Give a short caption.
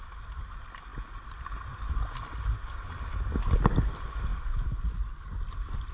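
Sea water sloshing and splashing around someone wading out, with wind rumbling on the microphone.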